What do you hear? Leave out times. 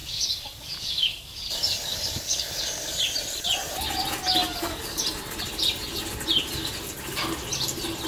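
Small birds chirping.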